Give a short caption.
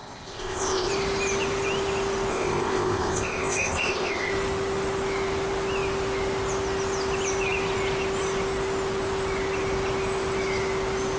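Small birds chirping with many short, high calls throughout.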